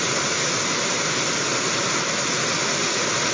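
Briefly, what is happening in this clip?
River rapids rushing steadily over rocks: a constant, even hiss of white water.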